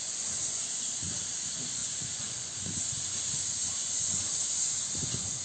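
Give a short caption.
Ol49 steam locomotive starting its train slowly away: a steady hiss of steam.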